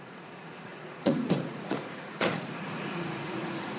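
Several sharp plastic knocks, four over about a second, as the plastic block and crates used to block the parking bays are handled and moved, with a faint steady hum starting near the end.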